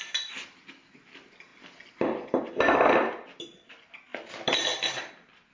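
Metal fork clinking and scraping against a plate while eating salad, in short clicks near the start and again about four and a half seconds in. A louder stretch of noise runs from about one and a half to three seconds in.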